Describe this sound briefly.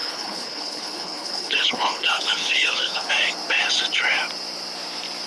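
A steady, high-pitched chorus of night insects runs throughout. Over it, soft whispering comes in short runs several times.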